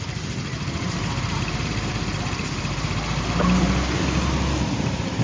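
Road traffic noise: a vehicle's engine running and growing gradually louder as a van approaches along the street.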